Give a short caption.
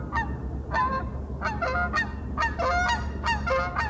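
Geese honking: a series of short calls repeated again and again, some in quick clusters.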